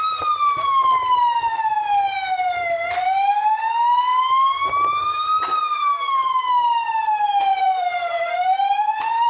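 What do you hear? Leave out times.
Emergency-vehicle siren in a slow wail.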